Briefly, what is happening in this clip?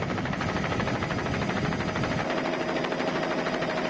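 Steady helicopter engine and rotor noise with a fast flutter.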